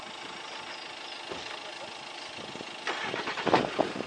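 Steady outdoor background noise, with faint voices now and then and a louder stretch of voices in the last second.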